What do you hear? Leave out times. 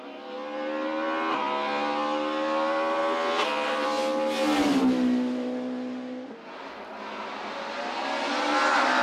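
BMW E30 M3 hillclimb race car engine accelerating hard, revving up through the gears with sharp drops in pitch at each shift.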